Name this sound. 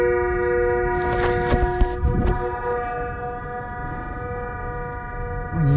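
kite flute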